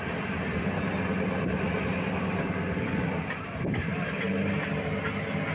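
A fishing boat's engine running with a steady low drone, with a few sharp clicks in the second half and a louder thump about three and a half seconds in.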